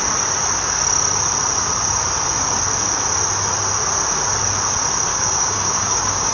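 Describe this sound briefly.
Steady, unbroken high-pitched chorus of insects calling, with a fainter, lower hiss beneath it.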